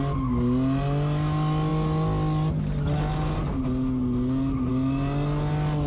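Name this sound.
drift car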